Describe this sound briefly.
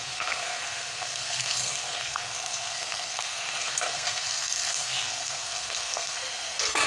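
Onion pakoras deep-frying in hot oil in an iron kadai: a steady sizzle, broken by scattered clicks and scrapes of a metal spatula against the pan as the fritters are turned.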